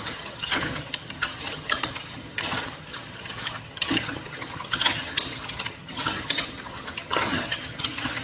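Spatula stirring clams in their shells in a wok: the shells clatter against each other and the pan with quick, irregular clicks and scrapes.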